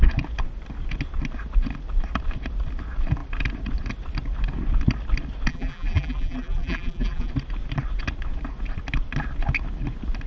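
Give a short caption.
Thule jogging stroller rattling and its wheels rolling over a paved path as it is pushed at a run, with dense irregular clicks and knocks and occasional low thumps throughout.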